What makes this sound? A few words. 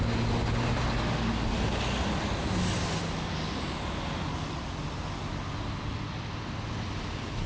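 truck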